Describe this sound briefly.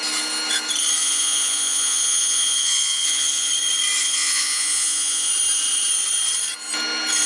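Bandsaw running and cutting through a thick walnut blank, a steady machine sound with the blade rasping through the wood. This is the rough cutting of a rifle stock blank.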